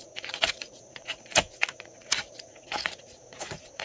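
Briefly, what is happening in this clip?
Glossy slime being peeled and squeezed out of plastic moulds: sharp sticky clicks and crackles, with crinkling of the thin plastic tray.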